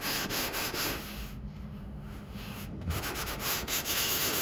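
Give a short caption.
Folded sandpaper pinched between two fingers rubbed by hand over the filled fiberglass nose repair of an epoxy windsurf board, fairing the curve of the rail.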